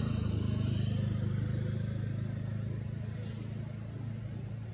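A motor vehicle's engine running with a low, steady hum, loudest about half a second in and then slowly fading.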